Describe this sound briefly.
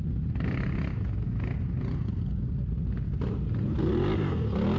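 Quad ATV engines running steadily.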